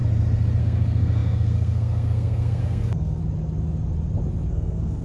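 Steady low engine and road drone of a motor vehicle, like riding inside a car. The sound changes abruptly about three seconds in, then the drone carries on.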